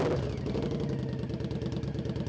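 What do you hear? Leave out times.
Indian Scout Bobber's V-twin running through a freshly fitted Freedom Performance slip-on exhaust, idling just after start-up with a deep, throaty note.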